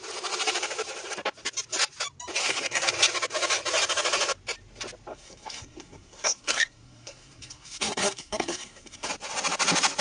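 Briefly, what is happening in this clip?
Hand saw cutting a wooden board, in three runs of quick back-and-forth strokes with short pauses between them.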